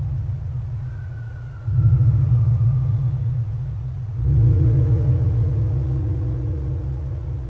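A large, deep-toned gong struck three times, about two and a half seconds apart, each stroke ringing on and dying away slowly. It marks the elevation of the chalice at the consecration of the Mass.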